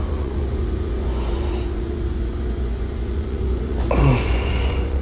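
Steady low background hum, with one short falling vocal sound, like a sigh, about four seconds in.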